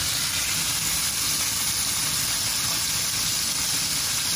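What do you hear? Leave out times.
Marinated chicken drumsticks sizzling in hot olive oil in a ridged grill pan: a steady frying hiss.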